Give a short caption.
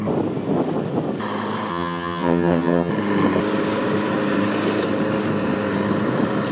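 Diesel lorry engine running as an Ashok Leyland truck drives over a dirt field, its pitch rising and falling as it pulls.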